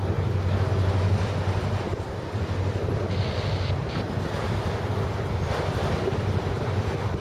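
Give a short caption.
Strong wind buffeting the microphone over the steady low rumble of a long freight train of autorack cars rolling past.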